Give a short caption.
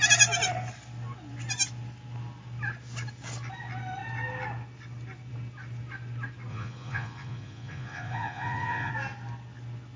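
Chickens clucking with a rooster crowing, mixed with goat calls.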